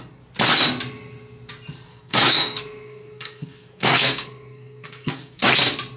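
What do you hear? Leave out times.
Pneumatic framing nailer firing nearly 4-inch framing nails into a block of timber.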